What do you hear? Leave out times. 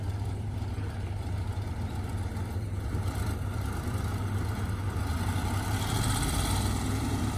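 Heavy diesel construction machinery running steadily with a deep, constant hum.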